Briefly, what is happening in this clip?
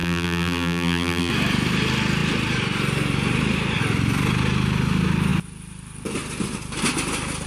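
Bolens G-14 garden tractor engine running steadily as the tractor drives and pushes with its plow blade.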